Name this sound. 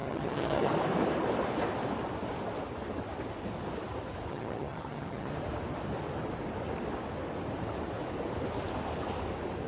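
ocean waves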